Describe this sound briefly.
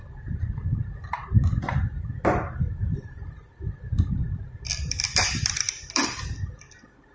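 Hands and a screwdriver working on a stainless-steel fingerprint door lock: scattered sharp clicks, taps and metallic scrapes.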